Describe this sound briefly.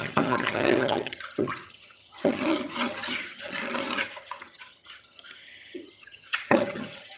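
Water sloshing and swirling as raw chicken, onion and whole spices are stirred with a wooden spoon in a large metal pot of cold water. The stirring comes in uneven swishes with a few knocks.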